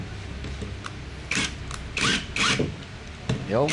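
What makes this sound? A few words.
impact wrench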